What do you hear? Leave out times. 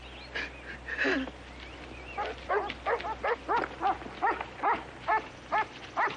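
Dogs barking.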